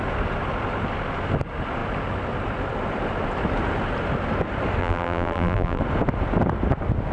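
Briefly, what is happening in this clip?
Road and engine noise heard from inside a moving vehicle.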